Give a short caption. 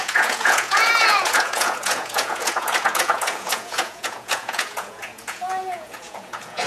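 Small group applauding by hand, with a voice or two calling out over the clapping.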